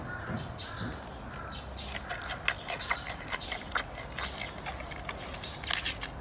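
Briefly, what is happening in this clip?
Giant panda chewing and crunching bamboo: a run of short crisp cracks and snaps.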